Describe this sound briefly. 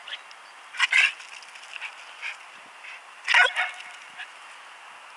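Jack Russell terrier barking in a few short, sharp barks.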